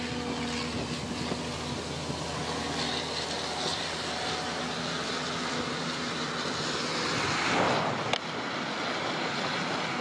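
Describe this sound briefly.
A vehicle or machine engine running steadily.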